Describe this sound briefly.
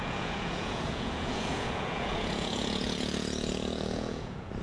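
Street traffic.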